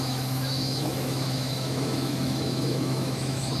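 A steady, unchanging low hum over even background noise.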